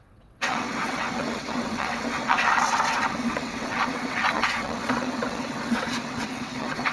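Compressed-air blow gun hissing as it blows dirt out of a car's empty air filter box: a brief blast, a short pause, then a long continuous blast from about half a second in, rising and falling as the nozzle moves about.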